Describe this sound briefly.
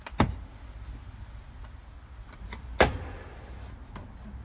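Plastic retaining clips of a 1997 Jeep Grand Cherokee's door trim panel popping loose as the panel is pried off the door.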